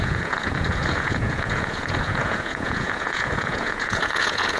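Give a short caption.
Packed snow crunching and crackling steadily under bicycle tyres.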